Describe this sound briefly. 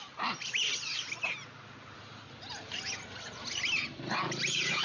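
A troop of long-tailed macaques screaming.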